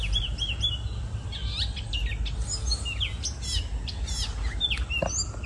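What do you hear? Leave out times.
Small birds chirping: many short, high calls overlapping one another, over a steady low rumble.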